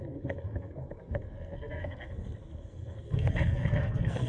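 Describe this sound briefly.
A scuba diver breathing through a regulator underwater.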